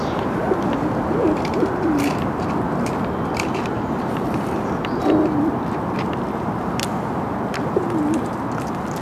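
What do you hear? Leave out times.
Feral pigeon cooing repeatedly.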